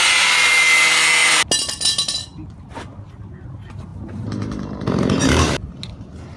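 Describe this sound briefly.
Hand tools at work on a child's bicycle: a socket ratchet on the rear axle and hammer blows on the rear sprocket, heard as scattered clicks and sharp metal knocks.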